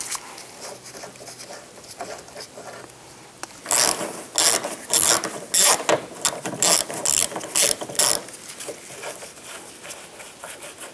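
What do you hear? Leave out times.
Hand ratchet with an 11 mm socket on an extension clicking in short rapid bursts as a nut is loosened, in two spells with a quieter gap between.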